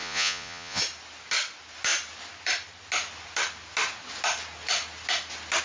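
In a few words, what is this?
hammer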